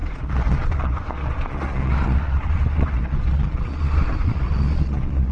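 Wind buffeting the microphone of a mountain bike rider's helmet camera on a fast dirt-trail descent, a steady low rumble, with tyre noise and small rattles of the bike mixed in.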